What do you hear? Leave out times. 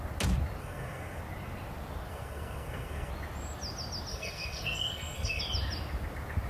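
Sound-design effects over a low steady hum.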